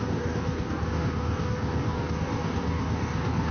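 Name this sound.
combine harvester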